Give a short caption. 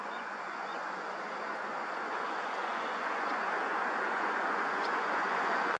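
Road traffic noise of engines and tyres.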